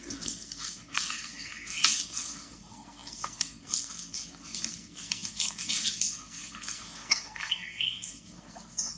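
Macaque chewing and crunching food, soft irregular crackles a few times a second. A couple of short high chirps sound near the end.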